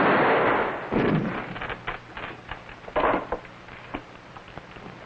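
A revolver shot at the start, its ringing tail fading over about a second. Then a few scattered knocks and thuds, the loudest a sharp knock about three seconds in.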